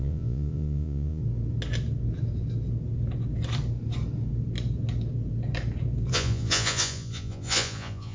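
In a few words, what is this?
parts handling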